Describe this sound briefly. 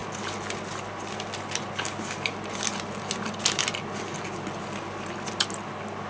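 Small crinkles and clicks of a paper wrapper as fingers scrape and pinch up leftover food from it, with soft eating sounds.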